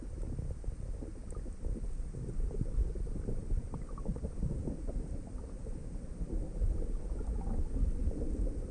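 Muffled, low rumble of water moving over a GoPro Hero 5's microphone underwater, steady but wavering in level. A single brief click near the end.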